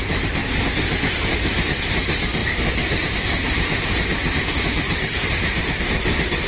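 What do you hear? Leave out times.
A long freight train of open-top wagons rolling past.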